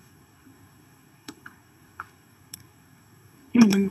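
A few faint, scattered computer mouse and keyboard clicks over a faint steady hum, then a louder short knock near the end.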